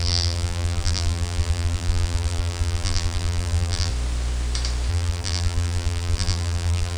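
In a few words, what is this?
computer mouse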